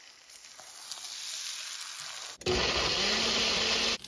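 Eggs sizzling in a frying pan. About two-thirds of the way in, this cuts to a single-serve blender running loudly, its motor whine rising a little as it comes up to speed while blending a thick smoothie.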